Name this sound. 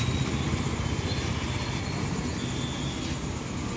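motor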